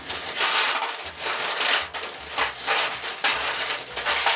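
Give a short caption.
Loose Lego pieces pouring out of a pierced plastic bag into an aluminium tray: a continuous clatter of plastic bricks on metal, coming in repeated surges as the bag is shaken.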